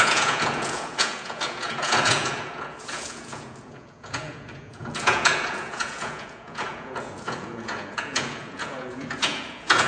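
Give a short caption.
Steel securement chain rattling and clanking against a flatbed trailer's rail and stake pocket as it is wrapped around the pocket, a long run of irregular metallic clinks and knocks.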